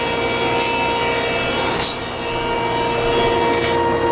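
Grizzly G0891 15-inch spiral-cutterhead planer running while it planes a board, with a steady machine sound and a brief sharp burst about two seconds in. The feed rollers carry the board through with no skipping thump, a sign that the retrofit idler kit has fixed the skipping feed rollers.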